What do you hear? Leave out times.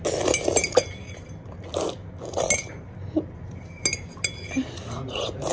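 Dishware clinking.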